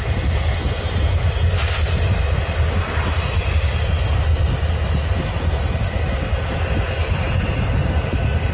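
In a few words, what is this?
diesel locomotive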